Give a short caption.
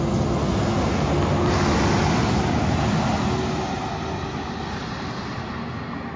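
Street traffic: cars and motorcycles passing close by, their engines rising in pitch as they pull away.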